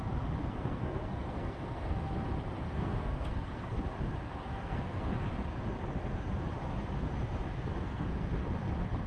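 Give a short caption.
Steady road and wind rumble from a moving vehicle.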